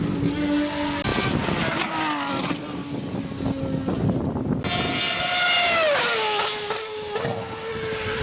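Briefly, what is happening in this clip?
A Renault Mégane Trophy race car's engine is heard at a distance with a lower, steadier note.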